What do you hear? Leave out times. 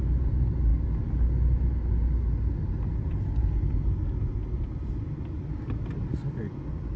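A car driving, heard from inside the cabin: a steady low rumble of engine and tyres on the road.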